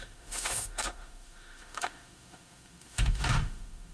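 Handheld adhesive tape dispenser laying a strip of adhesive onto a paper label, with faint plastic rattles, then one loud clunk of hard plastic a little past three seconds in.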